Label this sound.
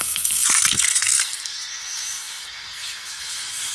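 pouring water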